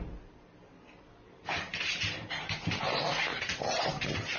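A pug making excited noises as it jumps about at someone's feet, starting after about a second and a half of near quiet and coming in short noisy spells.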